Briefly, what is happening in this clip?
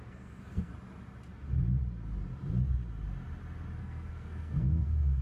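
Car engine and exhaust heard from inside the cabin.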